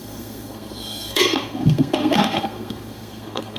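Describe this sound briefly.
Glass jars and their lids being handled: a string of sharp clinks and taps as a large glass jar of seeds is set down and capped and a small glass spice jar is fitted back into a rotating spice rack.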